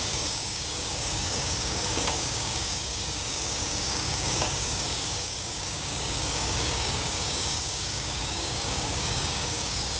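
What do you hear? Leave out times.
Gravity-feed paint spray gun hissing steadily as compressed air atomises paint onto a car body, with a steady low rumble underneath.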